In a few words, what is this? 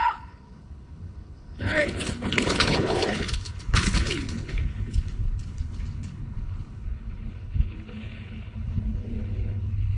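mountain bike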